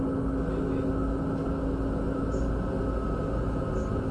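Manila MRT Line 3 train running: a steady rumble with a constant low hum and a fainter higher hum.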